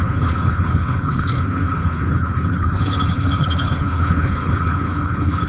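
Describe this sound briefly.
Steady low engine drone with an even hum.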